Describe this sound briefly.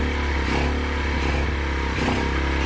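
Turbocharged Loncin single-cylinder four-stroke pit bike engine running steadily, with its turbo whistle drowned out by the silenced exhaust. The engine is drawing in false air through a leak, which the owner suspects.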